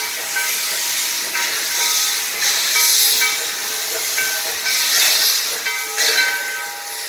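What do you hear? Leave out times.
Steam locomotive hissing steadily as it vents steam.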